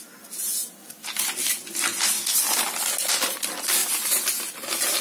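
Paper sheets rustling and crinkling as handwritten pages are handled and turned, a string of short crisp rustles.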